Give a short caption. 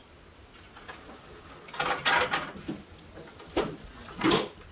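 Sheet-metal sandblast cabinet door being swung and shut, with a series of clunks and clicks from the door and its latch handle.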